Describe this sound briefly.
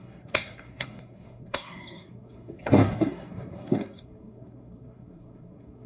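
A metal spoon clinking and scraping against a ceramic bowl, a dozen or so separate clinks that ring briefly, with chewing between them. A faint steady hum runs underneath.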